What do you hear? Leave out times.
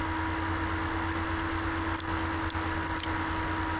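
Steady electrical hum and hiss of a screen-recording microphone.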